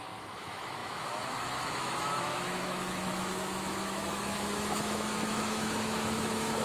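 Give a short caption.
Diesel railcar pulling away, heard from an open window.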